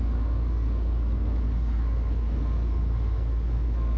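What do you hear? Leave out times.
Steady low rumble of a moving vehicle, unbroken throughout.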